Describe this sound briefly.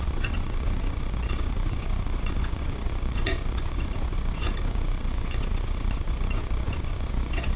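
Light, irregular clicks of a loom pick touching the metal nails of a wooden nail loom as yarn loops are lifted over them.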